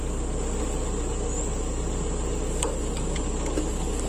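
Excavator diesel engine idling steadily, with a sharp metallic click a little before the three-second mark and a few lighter ticks after it as a wrench works on a hydraulic hose fitting.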